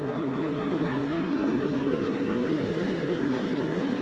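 High-pressure propane burner under a crawfish boil pot, running with a loud, steady rushing noise as it heats the water.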